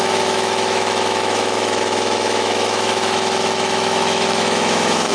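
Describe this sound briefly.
Dodge Coronet muscle car doing a burnout: the engine is held at steady high revs while the rear tyres spin and squeal on the pavement, a loud, unbroken sound.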